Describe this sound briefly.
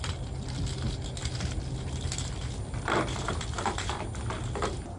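Bulbs and wiring of an LED string-light strand clicking and rattling against each other as the tangled strand is handled and pulled out.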